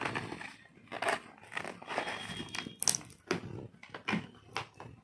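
Plastic-wrapped walkie-talkie retail box being handled and pried open by hand: crinkling of the wrapping with scattered taps and scrapes of the packaging.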